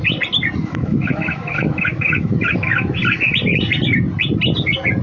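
Red-whiskered bulbuls chirping in quick runs of short notes, with a brief pause about five seconds in, over a steady low rumble.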